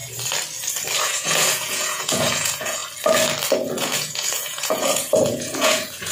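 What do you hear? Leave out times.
A wooden spatula stirring and scraping chopped garlic in a little hot oil in a nonstick kadai.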